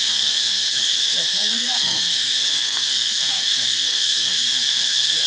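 Steady high-pitched drone of an insect chorus. A faint wavering call rises and falls about one to two seconds in.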